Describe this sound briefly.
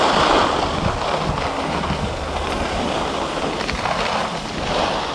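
Skis sliding and scraping over groomed snow, swelling and fading in several long surges, with wind noise on the microphone.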